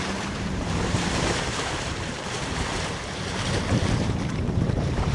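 Wind buffeting the microphone over the wash of choppy water along the hull of a sailing yacht under way.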